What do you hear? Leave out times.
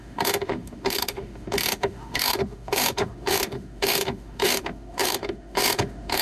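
Hand socket ratchet clicking as it is worked back and forth to tighten the bolt on a grounding post holding a ground wire terminal.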